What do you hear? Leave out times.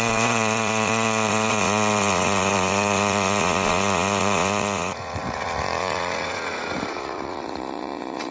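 Motor of a power ice auger running as it drills into lake ice.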